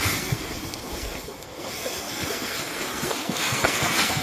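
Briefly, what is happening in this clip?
Wind gusting over the microphone.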